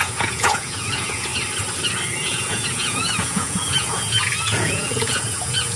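A family of giant otters calling: many short, high squeaks and chirps, overlapping one another, with scattered clicks.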